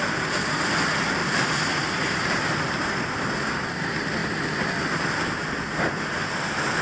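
Fire hose water streams spraying: a steady rushing hiss, with a low steady hum beneath it.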